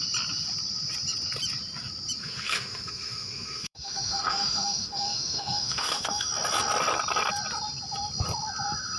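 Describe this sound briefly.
Steady high-pitched chorus of insects with occasional small clicks.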